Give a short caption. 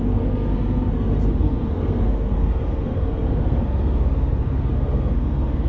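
Steady road and engine noise from inside a moving vehicle at highway speed, with a constant hum over the low rumble.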